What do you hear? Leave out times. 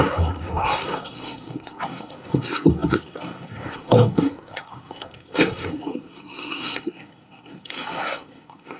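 Several people crunching and chewing cheese balls, eating them straight off plates without using their hands: scattered crisp crunches.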